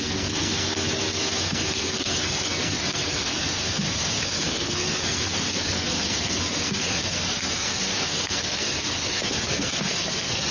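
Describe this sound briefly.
Steady rain falling on foliage, with scattered individual drops ticking.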